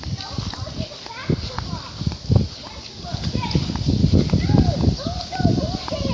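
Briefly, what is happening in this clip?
Irregular footsteps and handheld-camera bumps while walking on a paved path.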